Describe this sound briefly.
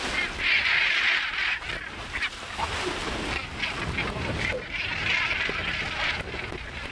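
Northern gannets calling as they jostle and splash at the sea surface, over the wash of choppy water.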